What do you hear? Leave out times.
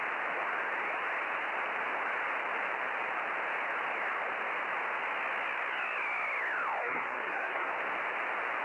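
Static hiss from a shortwave ham radio receiver, with whistling tones sliding up and down through it several times.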